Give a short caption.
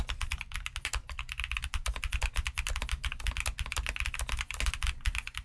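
Continuous fast typing on a Heavy Pare65 mechanical keyboard fitted with KPR Black Cherry Pie switches and Domikey Snaake Chaser keycaps: a dense, unbroken run of keystroke clacks.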